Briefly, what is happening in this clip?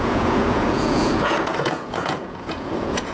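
Incra LS router fence positioner being worked on the router table top.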